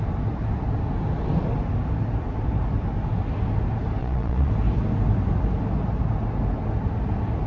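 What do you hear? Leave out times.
Steady low rumble inside the cabin of a 2022 Chevrolet Tahoe RST driving at cruising speed.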